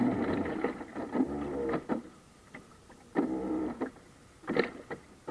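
Radio-controlled model boat's onboard motor throttled back and spinning down with falling pitch, then given three short bursts of throttle. It comes back up to a steady run just before the end.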